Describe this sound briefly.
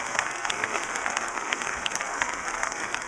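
Conference audience applauding, with many hands clapping at once in a dense, steady clatter.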